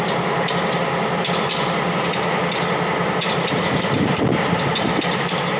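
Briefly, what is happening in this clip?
Covered hopper cars rolling slowly past, with frequent clicks and clanks from the wheels and couplers. Under them runs the steady drone of a diesel locomotive engine.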